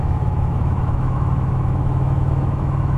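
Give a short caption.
1951 Vincent Rapide's V-twin engine running on the road under wind rush.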